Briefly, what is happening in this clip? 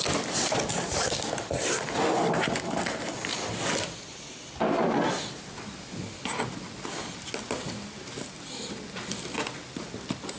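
A cardboard shipping box being opened and handled by hand: scrapes and knocks of cardboard and flaps come in separate short bursts with quieter gaps between them.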